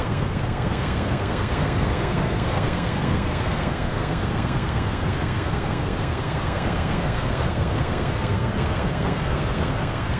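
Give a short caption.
Steady rush of wind on the microphone and tyre noise from a vehicle driving along a paved road, a deep rumble with a hiss above it.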